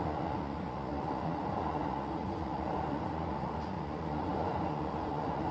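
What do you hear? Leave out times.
Tokyo Metro 2000 series subway train running, its Toshiba all-SiC inverter and permanent-magnet synchronous motors humming under steady wheel-on-rail noise, with a few sharp clicks.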